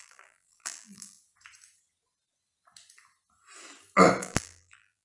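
Close-up mouth sounds of someone eating spicy crawfish: small scattered smacks and clicks, then one loud mouth noise about four seconds in that ends in a sharp click.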